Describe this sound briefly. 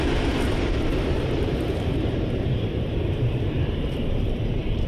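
Jet engine noise of a rear-engined regional jet fading steadily as it moves away after passing low overhead on final approach to land, the hiss dying away first and leaving a low rumble.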